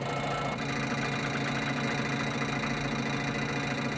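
A truck engine idling steadily, a low even hum that shifts slightly in tone just under a second in.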